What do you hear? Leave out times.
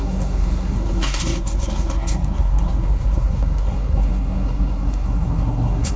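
Diesel engine of a DAB articulated city bus idling steadily, heard from the driver's cab, with a few short sharp sounds over it.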